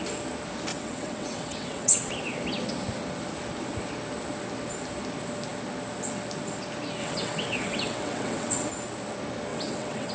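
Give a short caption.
Steady high-pitched insect drone, with scattered short bird chirps and a few sharp clicks.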